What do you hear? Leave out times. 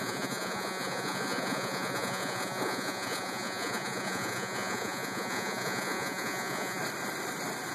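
Oilfield mud dewatering plant running: steady machinery noise from the shaker screen unit mixed with water gushing from a discharge pipe into a tank.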